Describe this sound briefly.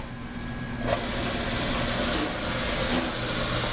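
Commercial countertop food processor running steadily, its blade spinning and pureeing roasted butternut squash with condensed milk.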